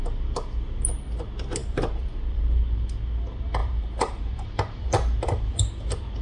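Irregular small sharp clicks and taps of a precision screwdriver and tiny screws as the top screws are taken out of an opened smartphone's midframe and set down, over a low steady hum.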